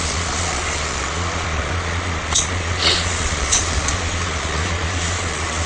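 Steady low machine hum, like a fan or motor running, with a few short clicks and a brief hiss about three seconds in.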